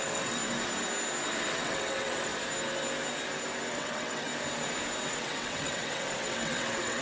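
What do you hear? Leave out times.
Bissell upright wet-dry vacuum mop running steadily as it is pushed over a laminate floor: an even rush of motor and suction noise with a thin high whine on top.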